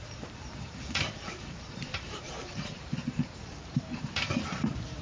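Knives cutting chicken gizzards and liver on wooden chopping boards: irregular soft chops and taps of the blades on wood, with a sharper knock near the end.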